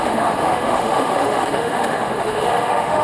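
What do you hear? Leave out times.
Steady rolling rumble and motor whir of a large-scale electric model train, heard from a camera riding on the train as its wheels run over the rail joints.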